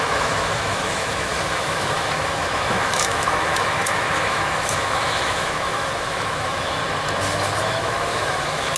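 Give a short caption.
Street traffic: cars passing with a steady hum of engines and tyres that swells and fades slowly.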